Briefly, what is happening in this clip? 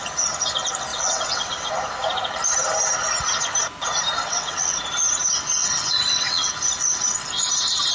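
Small birds chirping and twittering continuously in a dense, high-pitched chorus, with a faint steady hum underneath.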